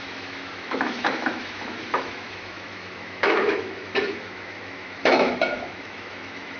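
Cumin seeds frying in hot ghee in a black wok on a gas burner, a steady sizzle, broken by several sharp metal clanks as pans are swapped and moved on the burner grate.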